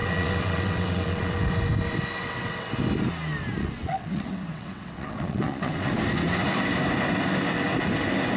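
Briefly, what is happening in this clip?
Rice combine harvester's engine running steadily.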